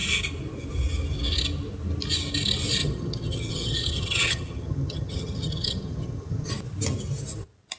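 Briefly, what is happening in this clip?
A ruling pen scratches across paper in short strokes.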